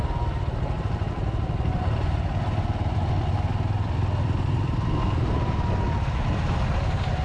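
Trail motorcycle engine running at low speed while riding, heard close up from the rider's seat as a steady rumble.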